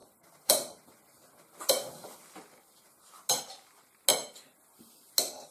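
Knife chopping soft shaggy ink cap mushrooms on a ceramic plate, the blade striking the plate with sharp clinks about six times at uneven intervals.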